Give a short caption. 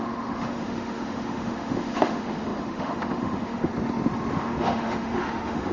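JCB backhoe loader's diesel engine running steadily while the backhoe arm works, with a hydraulic whine that rises and falls and a few sharp knocks.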